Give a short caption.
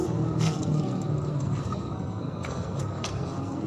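Steady low engine rumble with a wavering hum running through it, and a few light clicks scattered through it.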